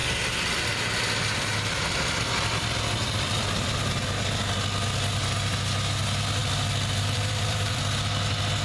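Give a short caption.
1979 Scorpion Sting snowmobile's Cuyuna 440 two-stroke engine running steadily as the sled rides up and idles.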